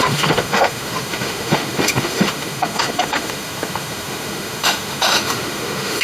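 Irregular metal clinks and knocks as a homemade steel bar tool is fitted down the cylinder bore onto the crank pin of a Victa Powertorque mower engine, with a brief scrape or two.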